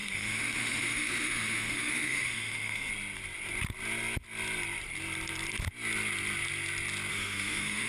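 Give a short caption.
Honda TRX90 Sportrax 90 quad's small four-stroke single-cylinder engine running under a rider, its pitch rising and falling as the throttle is worked.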